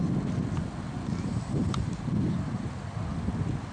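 Wind buffeting the microphone: an uneven low rumble. A single sharp knock sounds about halfway through.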